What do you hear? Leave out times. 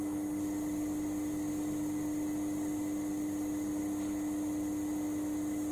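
Steady electrical hum: one constant low tone with fainter, higher steady tones above it and a light hiss, and no other sound standing out.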